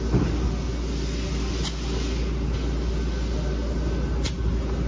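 Steady factory machinery noise with a low hum, and two short sharp clicks, one about two seconds in and one near the end.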